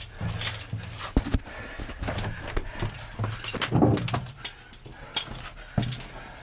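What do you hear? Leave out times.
Heavy breathing and strained grunting of a person crawling through a tight mine passage, with many scrapes and knocks of body and gear against rock and timber.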